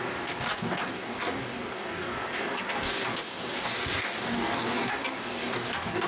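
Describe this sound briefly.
Sigma automatic feed drilling machine running a programmed cycle on a wooden strip: many sharp clacks from its pneumatic clamping and feed, several bursts of air hiss, and a steady motor hum as it drills the holes.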